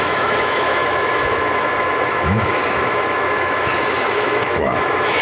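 3 kW air-cooled GMT CNC milling spindle, driven by a Fuling inverter, running steadily at about 4000 rpm after an M3 start command: an even whirr with thin, steady whining tones.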